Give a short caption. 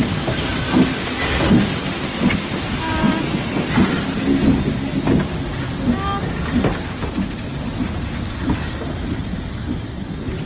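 Steam locomotive No. 4389 pulling a train of vintage passenger carriages slowly past.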